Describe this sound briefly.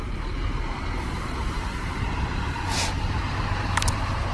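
Double-decker coach on a Scania K400 chassis pulling away slowly, its diesel engine running with a steady low drone.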